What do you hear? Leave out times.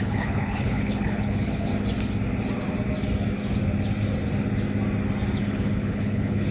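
A steady low droning hum that does not change, with many short faint high chirps or ticks scattered through it.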